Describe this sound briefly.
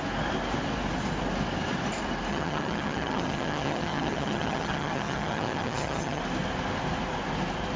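Diesel passenger train approaching and running past along the rails.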